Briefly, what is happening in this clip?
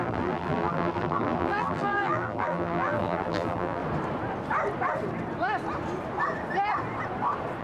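Dogs barking over and over in short, frequent barks, with people talking in the background.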